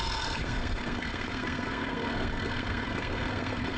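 Vittorazi Moster 185 EFI fuel-injected paramotor engine just started, catching and settling about half a second in, then idling steadily with an even firing beat.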